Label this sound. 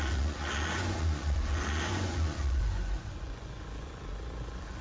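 van engine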